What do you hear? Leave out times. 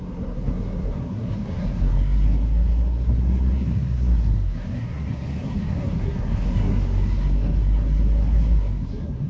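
Car driving, heard from inside the cabin: a steady low engine and road rumble that swells and eases several times.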